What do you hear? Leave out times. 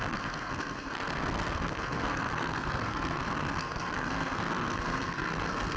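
Mountain bike riding over a dirt track, heard from a camera mounted beside the rear wheel: rolling tyre noise, wind and rattling of the bike and mount.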